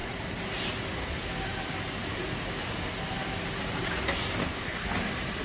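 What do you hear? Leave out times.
Apple packing-line conveyor and machinery running steadily, a constant mechanical noise with a faint steady hum, broken by a few sharp clicks.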